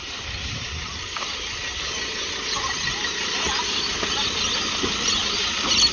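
Outdoor street noise with a car engine running steadily and a few faint knocks.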